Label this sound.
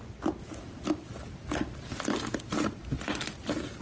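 slime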